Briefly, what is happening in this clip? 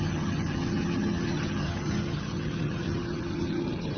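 Komatsu micro excavator's engine running steadily while the machine travels on its rubber tracks.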